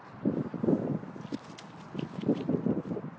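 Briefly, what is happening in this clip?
Rustling and knocking handling noise in grass and mud as the landed mullet is shifted beside a pair of rubber boots. It comes in two irregular bursts, with a few sharp clicks between them.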